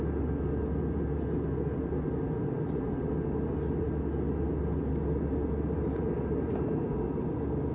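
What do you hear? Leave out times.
Steady low drone of engine and air noise inside an airliner cabin, with faint steady whining tones above it.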